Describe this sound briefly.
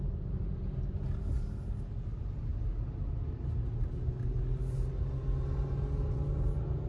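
Steady low rumble of a car's engine and tyres on wet pavement, heard from inside the cabin while driving.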